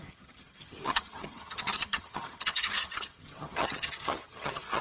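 Hiking boots crunching on a rocky, gravelly trail, an uneven run of footsteps with a few sharper scuffs.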